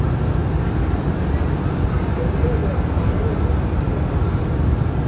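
Steady low rumble of a container ship's engine and propeller churning the water at the stern, an even noise with no distinct knocks or changes.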